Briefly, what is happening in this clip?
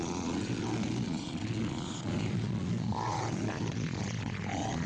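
Small single-cylinder four-stroke dirt bike engines running and revving continuously as they race on a dirt trail course, their pitch rising and falling with the throttle.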